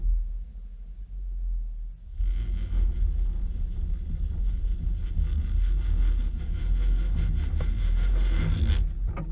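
Low rumble of a Subaru Impreza wagon, picked up by a camera mounted on the outside of the car. It eases off for about two seconds near the start, comes back, and fades away near the end.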